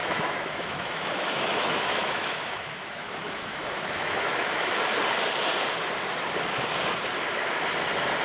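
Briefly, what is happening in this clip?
Small waves breaking and washing up the shore.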